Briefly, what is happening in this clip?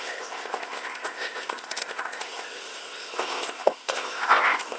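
Mountain bike rolling over rough trail: tyres crunching on dirt and rock, with irregular clicks and rattles from the bike over bumps.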